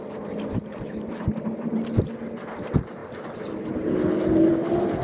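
An engine approaching, its steady hum growing louder from about two-thirds of the way in, over wind on the microphone. A few small knocks come earlier on.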